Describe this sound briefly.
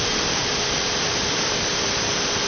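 T-Rex 600 RC helicopter in flight, recorded from a camera mounted on the helicopter: a loud, steady drone of the running drivetrain and spinning rotor, with a constant high whine and a lower hum.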